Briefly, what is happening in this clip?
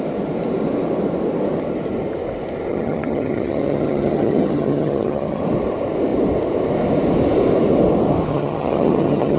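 Whitewater rapids rushing and churning around an inflatable raft, a steady loud rush of water.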